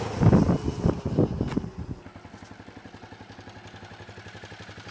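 Honda dual-sport motorcycle pulling up close, its engine loud and uneven for about two seconds, then idling steadily with an even, rapid putter.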